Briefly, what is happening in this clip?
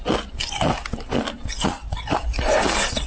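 Close-up crunching of frosty crystalline ice being bitten and chewed.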